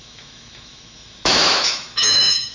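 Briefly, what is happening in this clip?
Hammer blows at the bottom plate of a wood stud wall.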